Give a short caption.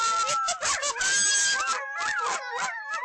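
A dog howling along with people who are howling.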